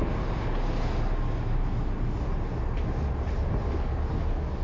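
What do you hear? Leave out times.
Steady low rumble of a passenger ferry's engine running, heard aboard, with a faint steady hum over it.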